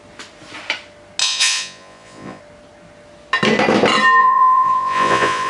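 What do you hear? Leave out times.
Dishes handled on a countertop: a plate, a fork and a metal serving platter. There are a few light clinks.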